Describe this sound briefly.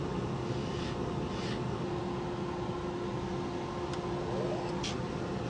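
Bench polishing motor running steadily with a hum, its spinning wheel giving a few short, high rasps as a silver ring is pressed against it.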